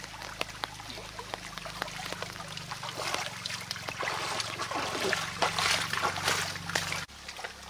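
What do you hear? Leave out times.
Shallow stream trickling over stones, with small splashes and knocks as hands search through the water and stones.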